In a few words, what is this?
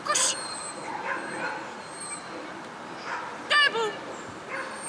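dog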